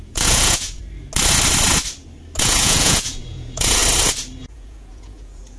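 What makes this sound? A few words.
electric arc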